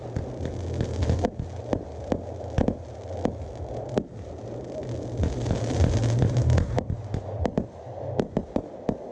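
Fireworks display: aerial shells launching and bursting, an irregular string of sharp bangs and crackles, about twenty in all, over a steady low rumble.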